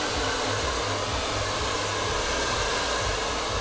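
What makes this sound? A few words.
hair dryer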